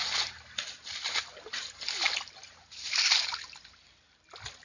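Shallow muddy water splashing and sloshing in about four bursts, the loudest a little past the middle, from water being scooped and thrown with a metal bowl and draining through a lifted bamboo-framed fishing net. It dies down near the end.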